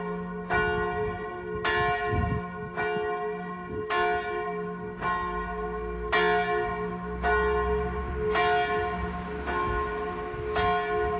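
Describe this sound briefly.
Church bells tolling the death knell: a large bell swinging in full peal, with tolled strokes on a smaller bell.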